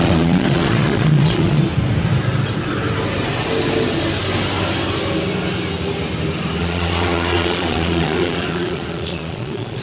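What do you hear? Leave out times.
Road traffic.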